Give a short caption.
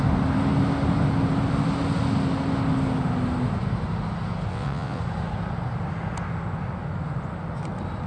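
Bucket truck's engine running as it drives.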